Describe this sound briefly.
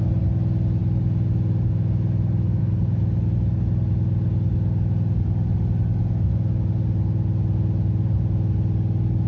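Small-block Chevy V8 of a pro street Camaro running loud and steady while cruising, heard from inside the cabin.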